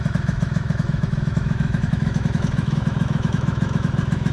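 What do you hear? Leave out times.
Honda Dio scooter engine idling steadily through its newly fitted exhaust pipe, a fast, even run of exhaust pulses.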